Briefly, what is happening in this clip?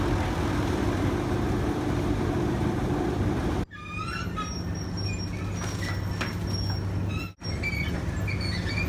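Sugar mill cane carrier and feed-table machinery running: a steady machine hum with scattered high metallic squeals from the chain-driven conveyor. The sound changes abruptly several times.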